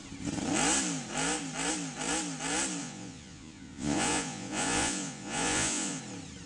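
1996 Honda VFR750's V4 engine through a Staintune aftermarket exhaust, blipped repeatedly off idle: a run of five quick revs, each rising and falling in about half a second, a brief settle back to idle, then four more.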